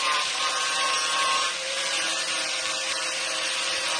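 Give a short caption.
Angle grinder with a sanding disc running against a plywood edge: a steady high whine with a rasping hiss.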